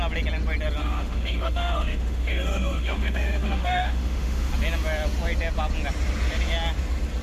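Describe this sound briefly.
A man talking almost without pause over the steady low drone of the vehicle, heard from inside the cabin.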